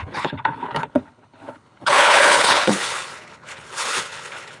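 Handling noise from things being packed into a campervan's under-bench storage compartment: a quick run of light knocks and clatters, then a loud rustle of about a second about two seconds in, followed by a few more knocks.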